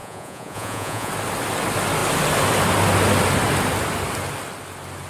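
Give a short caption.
Heavy rain pouring onto a road.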